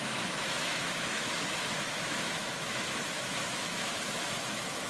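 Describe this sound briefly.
Combine harvester running steadily while harvesting dry standing corn, with its engine and threshing machinery making a continuous noise.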